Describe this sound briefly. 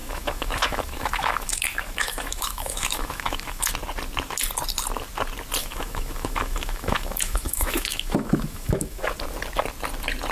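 Close-miked eating: bites, slurps and chewing of a jelly cylinder packed with small colourful pieces.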